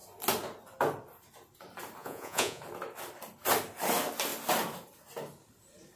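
Cardboard toy box being opened: the end flap pulled open and the inner cardboard tray slid out, a series of short scraping and rubbing sounds of cardboard on cardboard, loudest in the second half.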